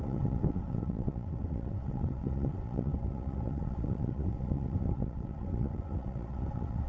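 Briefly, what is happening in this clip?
Wind buffeting the microphone, a steady rough low rumble, with a faint steady hum of a few tones above it.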